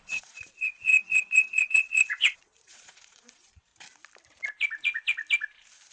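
A songbird singing two phrases. First comes a run of about ten quick, evenly repeated clear notes ending in a short flourish. After a pause of about two seconds comes a shorter phrase of four or five notes.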